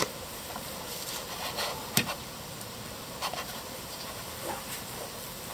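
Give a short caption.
Scattered light clicks and taps from a fine paintbrush and fingers handling a plastic 1/35 scale tank model, over a steady hiss.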